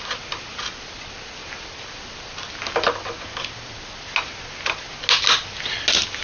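Pliers and a spring hose clip clicking and rattling as a rubber fuel hose is worked off the carburetor fitting of a small engine. There are scattered small clicks, with the sharpest few coming in quick succession past the halfway point.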